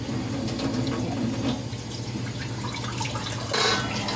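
Hamilton Beach glass electric kettle boiling a water-and-vinegar descaling solution: steady bubbling with scattered small pops over a low hum. One sharp knock about three and a half seconds in.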